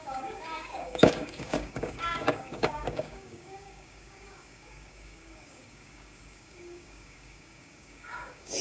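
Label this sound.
blender cup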